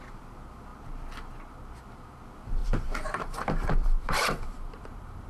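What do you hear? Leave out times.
Hands handling a shrink-wrapped cardboard box of trading cards.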